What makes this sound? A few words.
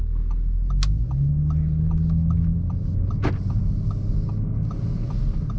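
car engine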